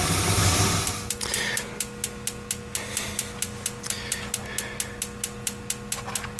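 A gas furnace burner's steady rush stops about half a second in. Then the intermittent pilot's spark igniter clicks steadily, about four to five sparks a second, over a faint low hum, as it tries to light the pilot.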